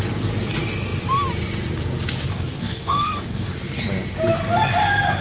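Animal calls: two short, arched chirps a couple of seconds apart, then a longer wavering call near the end, over a low steady hum.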